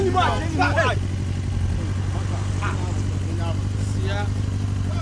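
A steady low engine-like hum runs under men's shouted speech, which comes in the first second and again briefly near the end.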